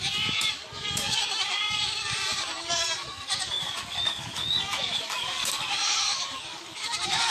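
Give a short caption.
A herd of goats and young kids bleating, many calls overlapping one another.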